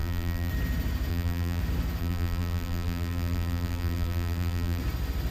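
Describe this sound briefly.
Steady low rumble of jet aircraft engines from a formation of six jets flying past, even in level.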